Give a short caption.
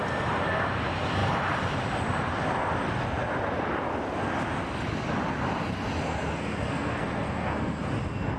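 Airbus A320 jet engines at takeoff thrust as the airliner lifts off, a loud steady noise with a high whine.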